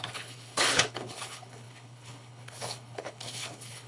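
A paper trimmer and a strip of cardstock being cut and lifted off: a few sharp clicks and short scraping, rustling sounds of the blade and card.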